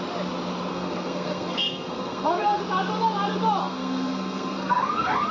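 Truck-mounted crane's diesel engine running steadily during a lift, with a steady low tone. About four and a half seconds in, a warbling alarm starts, a rising sweep repeated about two to three times a second.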